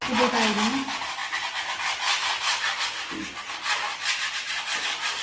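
A plastered masonry wall being sanded by hand, rasping in steady back-and-forth strokes a few times a second. This is wall prep: old, flaking paint and plaster are rubbed off before putty goes on.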